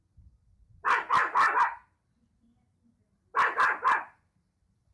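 Small poodle barking in two quick volleys of sharp yaps, four and then three, at ducks it is trying to chase off the pool.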